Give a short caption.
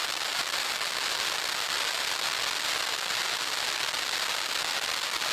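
Ground firework fountain spraying sparks.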